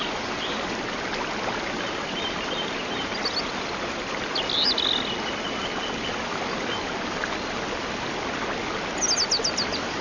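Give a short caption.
Outdoor nature ambience: a steady wash of water, with small birds chirping and trilling several times, briefly each time.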